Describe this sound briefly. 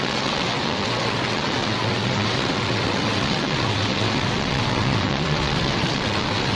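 Heavy rain pouring steadily onto a concrete courtyard, a dense, even hiss.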